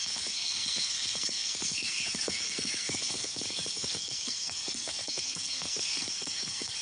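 Horses' hooves clip-clopping on hard ground in an irregular patter of knocks, loudest around the middle. A steady high buzz runs underneath.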